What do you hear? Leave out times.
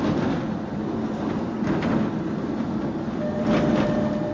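Manx Electric Railway tram running along its track, heard from the motorman's platform: a steady rumble with the wheels clicking over rail joints.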